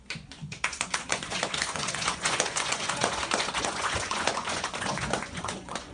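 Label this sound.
applause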